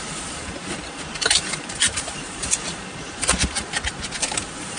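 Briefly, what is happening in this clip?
Scattered light clicks and taps of hands handling foam model-aircraft parts and small tools on a cutting mat.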